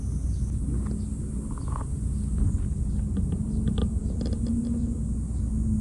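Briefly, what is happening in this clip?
Outdoor ambience: insects chirring in a steady high band, over a steady low hum, with scattered soft ticks and rustles.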